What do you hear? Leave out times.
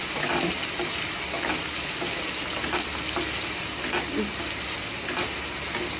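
Sliced onions sizzling steadily in hot oil in a non-stick kadai.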